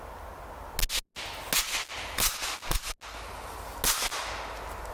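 Five-bang firecracker going off: five loud sharp bangs spread over about three seconds, starting about a second in, loud enough to overload the recording.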